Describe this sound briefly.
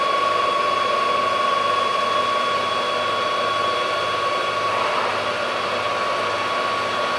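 A large car ferry's machinery running as the ship comes alongside: a steady mechanical drone with a constant high whine over a low, even throb.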